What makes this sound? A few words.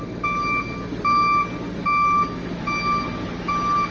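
dump truck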